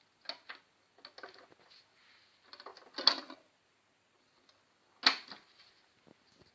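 Plastic clicks and clunks from the top-loading CD compartment of a Sharp QT-CD7 portable boombox as a CD-R is handled and pressed onto the spindle, the loudest clatter a little past the middle, then a single sharp click near the end as the CD lid shuts.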